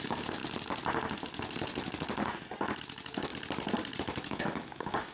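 Paintball markers firing rapid strings of shots, many a second, from several players at once, with a brief lull about two and a half seconds in.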